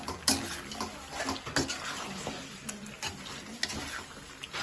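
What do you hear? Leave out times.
A slotted metal spatula scraping and clinking against a metal kadai as chicken pieces and a thick ground masala paste are stirred and turned, with irregular knocks and the wet mixture squelching.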